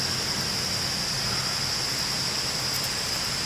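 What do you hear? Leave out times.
Outdoor ambience dominated by a steady, high-pitched insect chorus that holds one even pitch throughout, with a faint low hum underneath.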